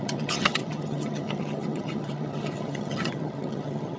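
Light clicks and scrapes of small hard parts being handled by hand, in a cluster early on and again a little after three seconds, over a steady low hum.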